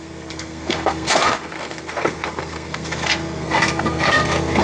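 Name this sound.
mini excavator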